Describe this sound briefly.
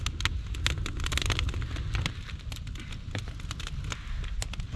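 Campfire of dry grass tinder catching, crackling with many small sharp snaps.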